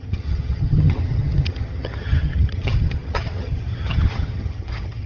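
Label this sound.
footsteps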